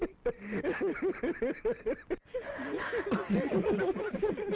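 People laughing in quick repeated bursts: a man chuckling, then giggling after a brief break a little over two seconds in.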